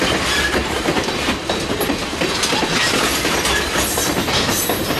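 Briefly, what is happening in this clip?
Freight train of tank cars rolling past close by: a steady rumble of steel wheels on rail, with frequent clicks and clunks as the wheels pass over the rail.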